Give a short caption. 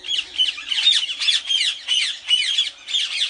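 A flock of Indian ringneck parakeets squawking, many rapid high-pitched calls overlapping without a break.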